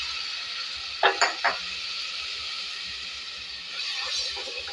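Onions and ground spices frying in hot oil in a pan, sizzling steadily while a spatula stirs them: the masala being fried (bhuna) for a curry. A little over a second in, three short loud knocks or scrapes come from the spatula working the pan.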